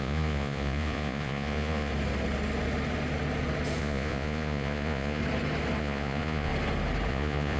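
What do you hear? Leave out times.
Diesel engines of a Shantui DH17C2 crawler bulldozer and dump trucks running steadily.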